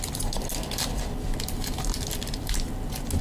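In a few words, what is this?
card wrapper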